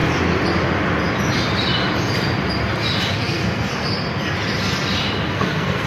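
Outdoor background: a steady low rumble with faint, scattered high chirps of small birds, several in the middle and one near the end.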